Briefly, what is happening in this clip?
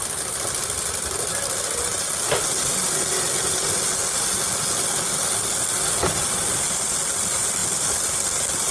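Small open-frame DC motor of a model train bogie running steadily on the bench, turning the wheels through its worm gearing: a continuous, even whirr with brush and gear noise. A single sharp click sounds late on.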